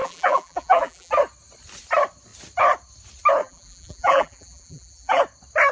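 Dogs barking on the trail of a rabbit they are chasing through brush: a string of about ten short barks, about two a second at first, then spacing out toward the end.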